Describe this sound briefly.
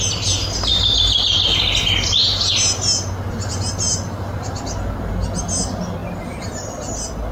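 Birds chirping and calling in scattered bursts of quick, high notes, over a steady low rumble.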